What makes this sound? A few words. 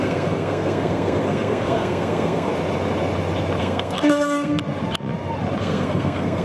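truck horn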